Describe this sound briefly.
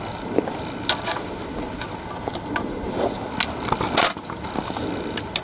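Scattered small clicks of gun handling.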